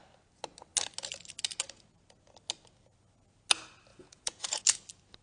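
Vise grips (locking pliers) clamping down on a 530 O-ring motorcycle chain's master link, pressing the outer side plate onto the pins against the O-rings: a series of sharp clicks and snaps in several clusters.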